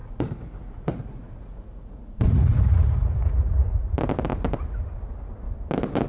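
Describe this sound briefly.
8-gou (about 24 cm) senrin firework shell. A few sharp single cracks come first.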